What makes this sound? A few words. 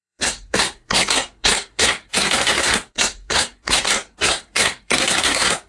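hand clap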